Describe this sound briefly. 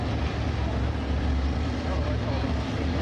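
A pack of 602 crate late model dirt cars racing, their crate V8 engines running together in a loud, steady drone.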